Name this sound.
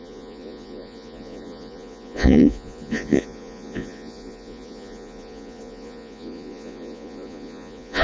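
bees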